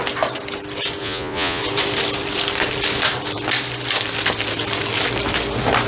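Rustling, clicks and small knocks of goods being handled and taken from shop shelves, over a faint steady hum.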